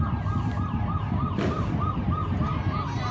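A siren wailing in a fast yelp, about three rising-and-falling whoops a second, over a low steady noise. A single sharp crack cuts through about 1.4 s in.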